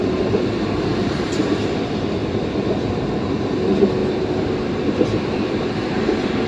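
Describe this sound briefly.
Street tram running along its rails, a steady rumble with a faint steady whine over it.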